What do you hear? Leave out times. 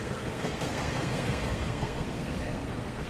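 Double-stack intermodal container cars rolling past, steel wheels clattering over the rails in a steady clickety-clack, with thin squealing tones from the wheels at times.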